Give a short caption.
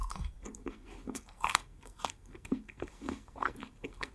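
Close-up biting and chewing of a Ferrero Rocher dark chocolate bar: repeated crisp snaps and crunches as pieces break off and are chewed, at an irregular rhythm.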